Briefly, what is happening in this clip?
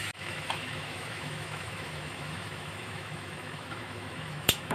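Chunks of raw meat sizzling as they sear in hot oil in a frying pan.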